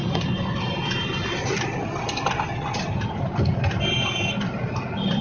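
Low rumble of a car heard from inside the cabin, with three short high-pitched beeps: one near the start, one about four seconds in and one near the end.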